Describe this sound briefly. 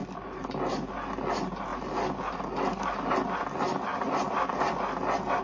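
Plastic Spirograph gear rolling around the inside of a toothed plastic ring, its teeth clicking against the ring as a pen in one of its holes scratches on paper, in a steady, rapid rhythm.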